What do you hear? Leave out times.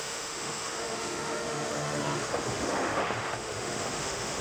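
Wind buffeting the microphone over the steady wash of waves breaking against a rock seawall.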